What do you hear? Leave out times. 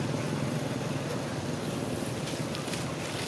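Dry fallen leaves crackling and rustling in short bursts, over a steady rushing background noise.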